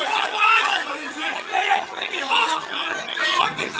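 Spectators' voices talking over one another: overlapping chatter of several men.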